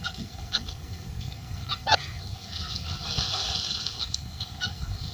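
Francolins dust-bathing in dry sand, with soft rustling spells of scattering sand as they flick it through their feathers. There are a few light ticks, and one short bird call comes about one and a half seconds in.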